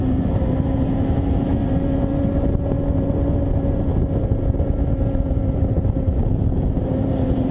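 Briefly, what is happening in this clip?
Sport motorcycle engine running hard on a race track, heard from an onboard camera with heavy wind rush over the microphone.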